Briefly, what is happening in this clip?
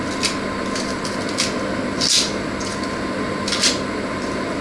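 Short, crisp snicks and scrapes of a small kitchen knife cutting peel away by hand, coming irregularly.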